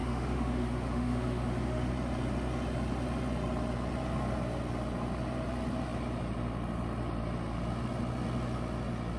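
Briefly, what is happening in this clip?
JCB 3DX backhoe loader's diesel engine running steadily while it pushes dirt with its front bucket.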